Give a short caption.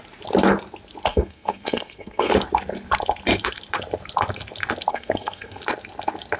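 Thick chicken green masala gravy bubbling in a clay pot, with a steel spoon stirring through it.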